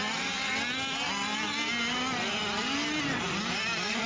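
Several 5th-scale gas RC trucks racing, their small two-stroke engines overlapping, each rising and falling in pitch as it revs and backs off.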